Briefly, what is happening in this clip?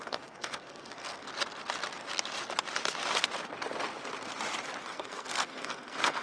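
Dry reed stalks rustling and crackling as they are handled and pushed into place on a wall.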